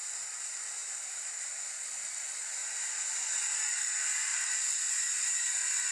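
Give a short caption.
Zimo sound decoder in a Bachmann 9F model locomotive playing a steam locomotive sound through a small Ice Cube speaker. A steady hiss of steam comes first.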